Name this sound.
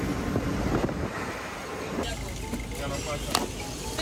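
vehicle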